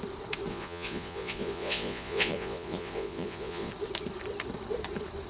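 Jump rope slapping the dirt in a steady rhythm of sharp clicks, about two a second, as it is skipped.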